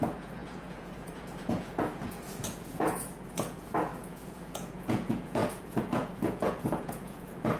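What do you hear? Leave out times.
Hands kneading dough in a steel plate.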